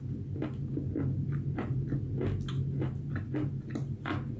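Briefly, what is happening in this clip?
Biting and chewing chunks of edible chalk.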